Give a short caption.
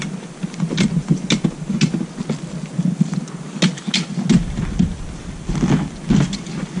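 Thule Tepui fold-out rooftop tent flipped open by pulling on its ladder.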